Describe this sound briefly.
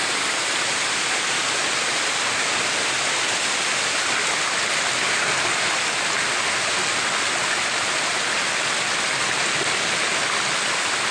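Shallow rocky creek running steadily over stones, with a few sharp clicks now and then.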